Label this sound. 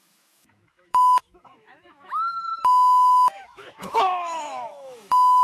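censor bleep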